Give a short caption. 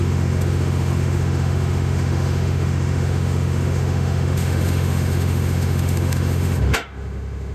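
Engine-driven stick welder running steadily under load while a stick-welding arc crackles and hisses.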